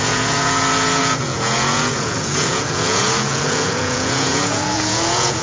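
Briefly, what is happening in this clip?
Several demolition derby cars' engines revving hard at once, their pitch rising and falling again and again as the cars spin and shove each other.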